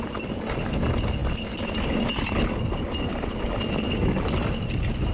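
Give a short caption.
Mountain bike rolling over a loose rocky gravel trail: tyres crunching on stones and the bike rattling over bumps, with a low wind rumble and a thin steady high whine throughout.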